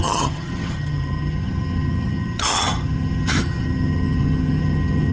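A breathy exhale like a sigh about two and a half seconds in, then a shorter, fainter breath about a second later, over a soft, steady low drone.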